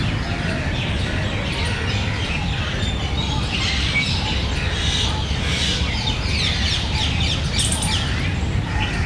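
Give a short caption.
Many wild birds chirping and singing together in a dense chorus of short, high calls over a steady low background rumble.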